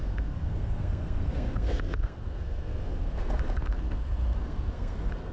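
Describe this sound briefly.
Segway Ninebot ES1 electric kick scooter riding over pavement: a steady low rumble of wind on the microphone and wheels on the road, broken by scattered clicks and knocks as it goes over bumps and cracks.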